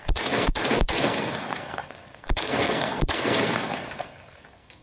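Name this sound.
rifle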